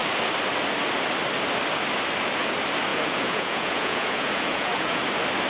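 Steady, even rush of the Cloud Forest's tall indoor waterfall pouring down from the artificial mountain, with faint visitor voices underneath.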